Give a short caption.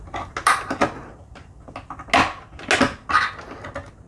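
Irregular clicks, taps and scrapes of a screwdriver and fingers against the steel case and plastic parts inside a desktop PC tower while a DDR4 RAM module is being pushed into its slot.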